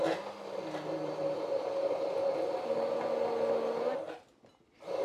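Electric kitchen blender running, grinding garlic, shallots, candlenuts and chillies with water into a spice paste for lodeh. It runs steadily with a constant motor pitch, then stops about four seconds in.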